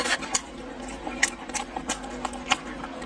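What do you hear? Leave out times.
A person eating stewed pork ribs with glass noodles and rice close to the microphone: steady chewing and many small wet mouth clicks, with chopsticks clicking on the bowl and plate.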